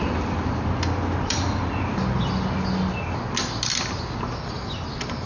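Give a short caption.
Ratchet wrench with a 12 mm socket working the throttle body bolts.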